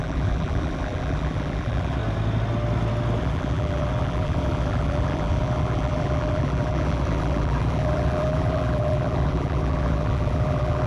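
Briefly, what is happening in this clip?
Kubota tractor's diesel engine running steadily under load while its rear rotary tiller churns through a flooded rice paddy, with a steady whine above the engine hum.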